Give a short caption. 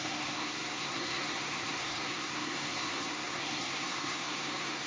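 Band sawmill running steadily as its blade saws through a teak log.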